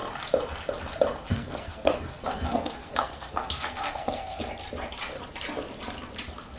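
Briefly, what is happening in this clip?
Dog licking and eating from a glass bowl: wet licking and chewing with a steady run of irregular clicks of tongue and teeth against the glass.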